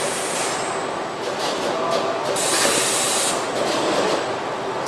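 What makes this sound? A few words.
assembly line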